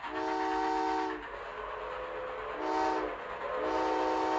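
Train whistle sounding three chord-like blasts, long, short, long, over the steady running noise of a train.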